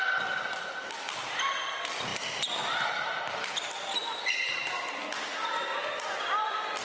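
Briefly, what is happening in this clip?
Badminton rally on a wooden sports-hall court: rackets strike the shuttlecock in sharp, repeated cracks, while shoes squeak briefly and often on the floor. Voices chatter in the background, and everything echoes in the large hall.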